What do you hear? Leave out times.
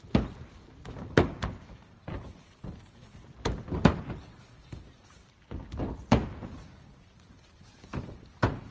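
Repeated thuds and slaps of aikido breakfalls.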